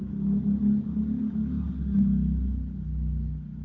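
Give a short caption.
A low rumble picked up by an open microphone on a video call.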